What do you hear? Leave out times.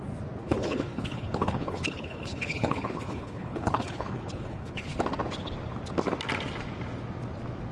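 Tennis rally on a hard court.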